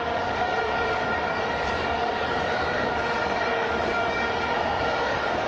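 Stadium crowd with a steady, unbroken drone of many vuvuzelas: several held horn notes sounding together without a break.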